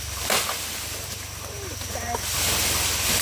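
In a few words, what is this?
knocks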